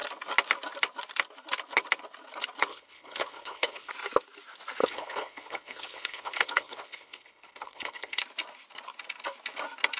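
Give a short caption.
Mini tubing cutter being turned round and round a copper water pipe, played back sped up: a fast, continuous run of clicking and scraping as the cutting wheel scores through the copper.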